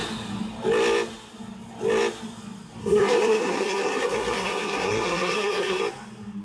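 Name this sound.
car horn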